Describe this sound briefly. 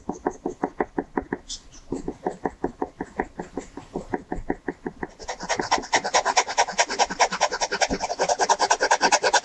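Ballpoint pen scratching across paper in rapid back-and-forth hatching strokes.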